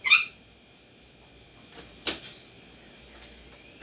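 Refrigerator door handled and shut: a light click about two seconds in, then a sharp thump near the end as the door closes. Just after the start there is a short, high, warbling squeak.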